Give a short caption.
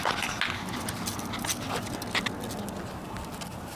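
Small puppies playing on concrete.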